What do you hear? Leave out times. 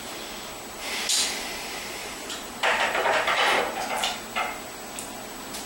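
Praying mantis chewing its insect prey: a series of short, irregular crunching bites.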